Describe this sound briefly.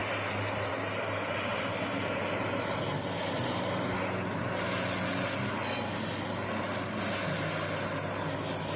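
Handheld kitchen blowtorch burning with a steady hiss, caramelising the sugar sprinkled on the side of a cheesecake slice.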